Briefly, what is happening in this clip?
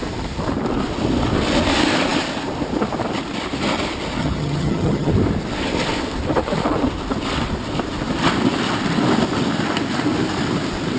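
Snowboard sliding fast down a packed, choppy slope: the board's base and edges hiss and scrape over the snow, with wind rushing across the camera's microphone.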